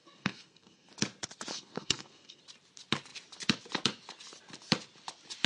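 Irregular sharp taps and scuffs on a hard surface, roughly two a second and uneven in strength, over a faint hiss.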